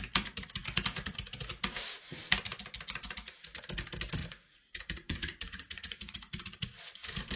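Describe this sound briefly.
Keychron K3 low-profile mechanical keyboard with clicky blue switches being typed on quickly.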